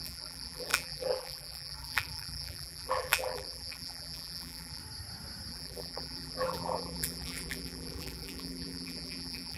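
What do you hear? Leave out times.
Crickets chirping in a steady high trill, over scattered clicks and light knocks of small gun-receiver parts being handled and fitted by hand.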